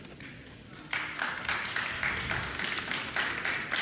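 Audience applauding, starting about a second in after a brief lull.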